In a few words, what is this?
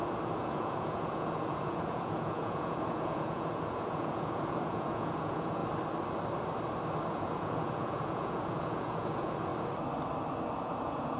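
ambient rumble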